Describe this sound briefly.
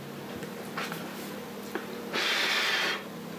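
Cloth mouse mat being handled and laid flat on a wooden desk, with a few light taps and scuffs.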